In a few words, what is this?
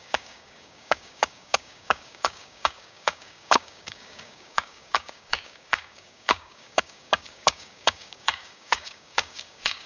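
axe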